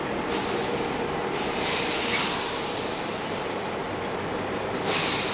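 Small lawnmower engine running steadily on HHO (oxyhydrogen) gas instead of petrol, with a few louder bursts of hiss over it.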